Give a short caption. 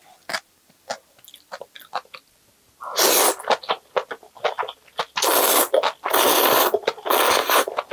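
Close-miked eating: wet chewing with many small mouth clicks.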